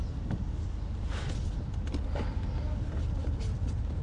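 Camera being handled and set down: a few faint knocks and rustles over a steady low rumble.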